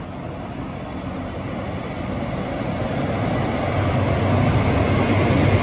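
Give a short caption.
A JR Hokkaido limited express train passing by on the line.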